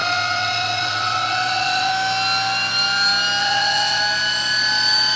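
SCR1 electric race car's drive motor whining loudly under continuous load on an eddy current chassis dyno, its pitch rising slowly and steadily as the wheels drive the rollers. It sounds ear piercing, over a steady low hum.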